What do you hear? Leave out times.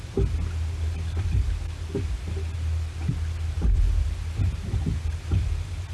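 Oars of a Venetian rowing boat stroking and splashing through the water, with repeated knocks. A low steady rumble runs underneath for the first part.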